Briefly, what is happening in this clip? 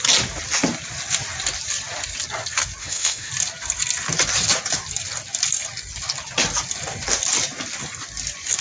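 Goats bleating now and then, over the rustling and crackling of large banana leaves being handled at the pen fence.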